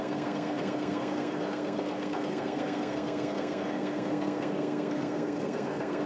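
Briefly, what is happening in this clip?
Power hammer running and striking a red-hot steel bar in rapid, continuous blows, drawing the neck section out round. A steady hum runs through most of it.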